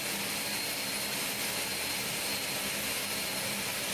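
Pratt & Whitney PT6A turboprop engine running steadily on a ground test stand with its propeller turning: a constant rushing turbine noise with a steady high whine over a low hum.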